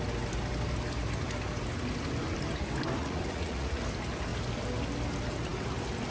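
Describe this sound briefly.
Steady rush of running water.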